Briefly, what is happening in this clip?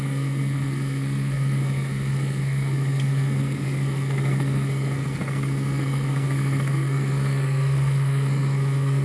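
Light helicopter's engine and rotors heard from inside the cabin.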